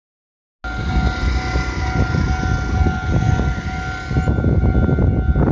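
Japanese railway level crossing warning bell ringing with a steady two-tone note, starting about a second in, over a heavy low rumble: the crossing signalling that a train is approaching as the barriers come down.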